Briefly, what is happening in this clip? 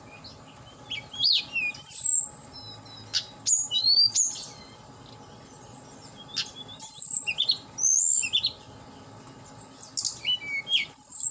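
Tledekan gunung (hill blue flycatcher type) singing.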